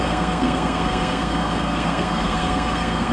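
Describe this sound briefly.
Steady mechanical hum with a few faint steady tones.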